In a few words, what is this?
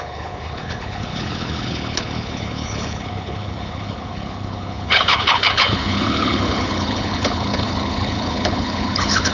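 motorcycle engine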